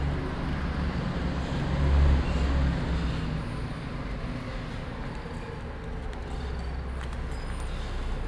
amsterdam, runstraat
morning atmosphere at a small shopping street in the city center
city scapes international - social ambiences and topographic field recordings
Amsterdam, The Netherlands, 11 July 2010